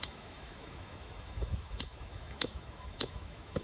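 Sharp clicks of a copper flaking tool on the edge of a chert end scraper as it is thinned: two clicks, a pause of over a second, then four more about half a second apart, with some handling rumble.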